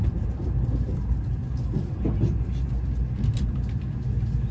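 Steady low rumble of a Shinkansen bullet train running, heard from inside the passenger cabin, with a few faint ticks.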